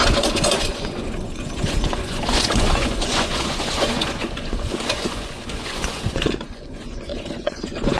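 Mountain bike riding over a rough, rocky trail: a steady rumble of tyre noise with frequent rattling clicks and knocks from the bike.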